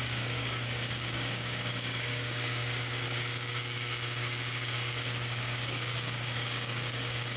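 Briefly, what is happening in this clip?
Electric motor spinning an abrasive polishing wheel while a tin-plated grater blank is held against it to smooth its surface: a steady motor hum under a grinding hiss, with a few brief clicks.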